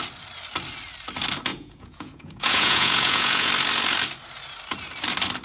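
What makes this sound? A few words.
impact wrench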